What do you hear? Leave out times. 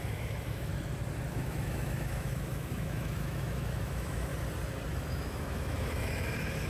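Busy city street traffic heard while moving along the road: vehicle engines running with a steady low hum under continuous road noise.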